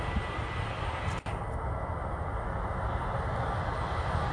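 Jet airliner's engines running at taxi power, an Airbus A320-family twinjet: a steady rumble and hiss with a faint steady whine. The sound drops out for an instant a little over a second in.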